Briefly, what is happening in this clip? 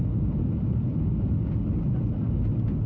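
Steady low rumble inside the cabin of a Boeing 737-800: engine and airflow noise from its CFM56-7B engines and airframe, even throughout.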